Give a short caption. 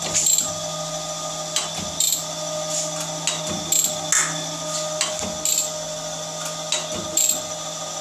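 Jones & Shipman 540AP surface grinder running on its hydraulic power feeds.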